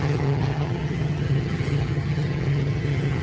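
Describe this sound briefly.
A pack of IMCA Modified dirt-track race cars with V8 engines running at race speed around the oval, making a steady, loud engine drone from many cars at once.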